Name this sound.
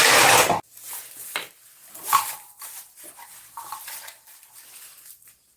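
power tools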